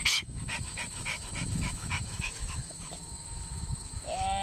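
A dog panting in quick, even breaths, then a short high whine near the end. A sharp knock comes just after the start, and a steady high insect trill runs underneath.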